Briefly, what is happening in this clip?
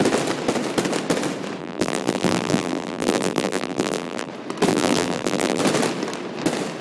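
Aerial fireworks display: a dense, continuous barrage of bangs from shells bursting overhead.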